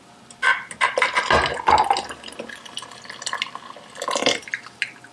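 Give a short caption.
Hot water splashing and pouring out of glass canning jars as they are lifted from a pot with tongs and emptied back into it, with clinks of glass against metal in between. Several separate pours and clinks with short pauses.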